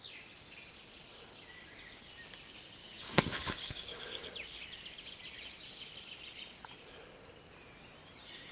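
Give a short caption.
Woodland birdsong in still air: several small birds singing in trills and warbles.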